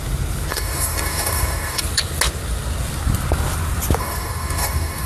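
Handling noise and footsteps from someone walking with a phone over wet, muddy ground: a steady low rumble with scattered sharp clicks and knocks.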